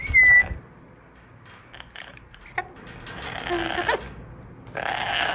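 Double yellow-headed amazon parrot vocalizing: a short, loud whistle about half a second in, then two harsh, raspy calls, one near the middle and one near the end.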